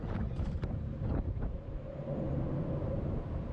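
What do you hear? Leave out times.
Hurricane-force wind buffeting the microphone: a loud, gusting low rumble.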